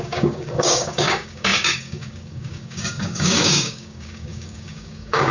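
Kitchen clatter of a metal ladle and soup pot being handled: several sharp knocks in the first two seconds, a longer scraping sound about three and a half seconds in, and one more knock near the end.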